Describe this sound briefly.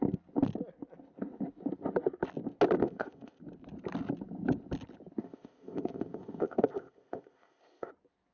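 Bicycle riding through tall grass: the grass swishes and brushes against the bike, with frequent knocks and rattles over rough ground.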